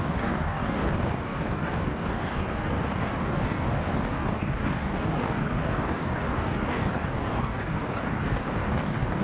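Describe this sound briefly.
Steady, even noise of a single-engine light airplane in flight, with engine drone and airflow over the microphone blended into one loud, unbroken rush.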